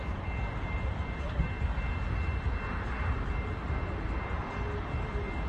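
Steady low engine rumble with a faint, constant high-pitched whine.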